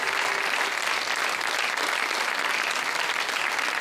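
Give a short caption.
Theatre audience applauding, a dense steady clapping.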